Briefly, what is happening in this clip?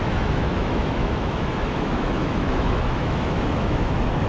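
Black Sea storm waves breaking and washing against a seawall in a steady loud rush of surf, with wind buffeting the microphone.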